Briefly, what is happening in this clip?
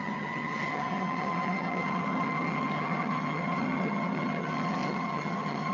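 An emergency vehicle's siren heard from inside the cab.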